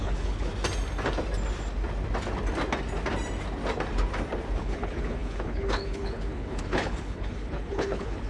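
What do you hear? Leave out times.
F40PHM-2C diesel-electric locomotive running with its train: a steady low rumble with many short clicks of wheels on the rails.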